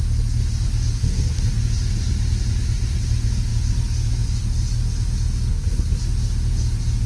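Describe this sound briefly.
Metal utility-body compartment door latched and swung open.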